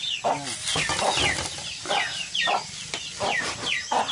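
Chickens clucking over and over in short falling calls, with a long knife chopping cooked meat on a wooden chopping block.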